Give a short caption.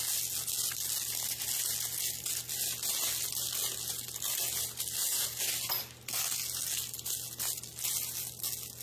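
Clear plastic packaging bags crinkling and rustling as they are handled and pulled off folded fabric bags, in irregular crackles with a few sharper loud crinkles.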